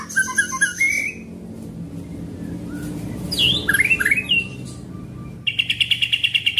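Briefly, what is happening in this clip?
White-rumped shama singing: varied whistles and chirps.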